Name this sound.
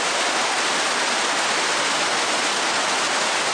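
rapids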